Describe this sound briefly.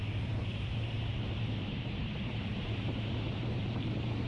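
Kawasaki Z750 motorcycle engine running steadily on the move, with heavy wind noise on the microphone.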